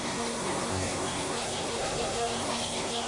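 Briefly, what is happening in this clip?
Summer forest ambience.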